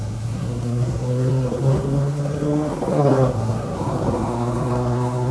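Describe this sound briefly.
A motor vehicle driving past.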